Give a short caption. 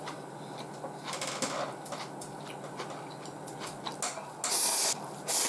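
Ramen noodles being slurped and chewed, several loud noisy slurps with small clicks of chopsticks against the bowl in between, over a steady low hum.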